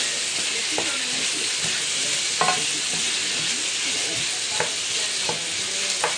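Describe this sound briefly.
Chopped vegetables sizzling in oil in a metal pot while a spoon stirs them, the spoon knocking against the pot several times.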